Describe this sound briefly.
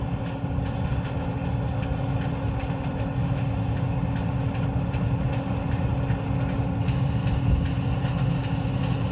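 John Deere 9580 WTS combine harvester running while it cuts and threshes barley: a steady drone of diesel engine and threshing machinery with a constant hum, growing louder as it comes closer.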